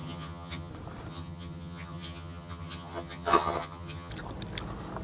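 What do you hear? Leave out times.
People eating fried bondas close by: chewing and crunching bites.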